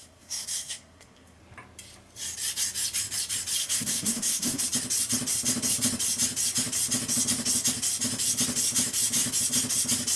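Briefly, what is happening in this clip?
A small bunka kitchen knife's blade stroked rapidly back and forth on a wet whetstone: steady, fast scraping in three long runs with a short pause between each.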